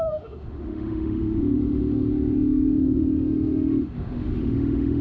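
Motorcycle engine running at fairly steady revs, with wind and road noise underneath. The engine note drops out briefly about four seconds in, then picks up again.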